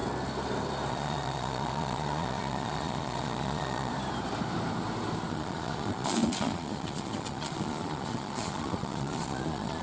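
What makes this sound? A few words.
wheel loader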